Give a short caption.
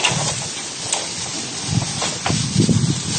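Dry straw rustling and crackling as hands work through it, tying it into a thatch panel, with a few sharp crackles.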